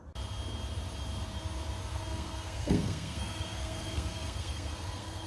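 A steady mechanical hum with a low rumble and faint high whining tones, with one short sound about halfway through.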